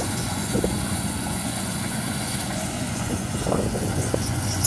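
Rice combine harvester's engine running steadily while it cuts, a low, even drone, with a few faint knocks.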